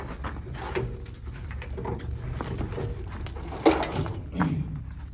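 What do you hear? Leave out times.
Scattered clicks, knocks and rustling as a wiring harness is handled and pulled out through the cab of a Komatsu PC210-8 excavator.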